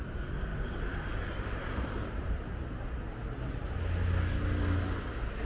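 City street traffic with a steady low rumble. A vehicle's engine hum swells about three and a half seconds in and eases off after five.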